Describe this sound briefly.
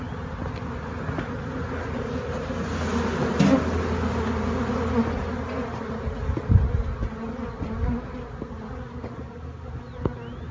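Honey bees from a swarm flying around a hive box, a steady buzzing hum.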